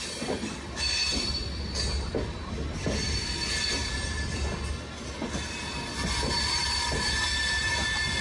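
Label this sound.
train wheels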